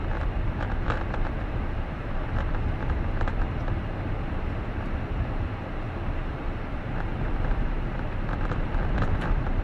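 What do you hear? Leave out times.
A car being driven at a steady pace: a continuous low rumble of engine and tyre noise heard from inside the cabin, with a few light ticks.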